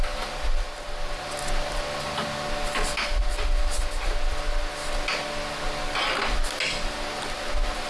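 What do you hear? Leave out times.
Steady hum and low rumble of a running shop fan, with cardboard rustling and scraping against the workbench a few times as a template is handled.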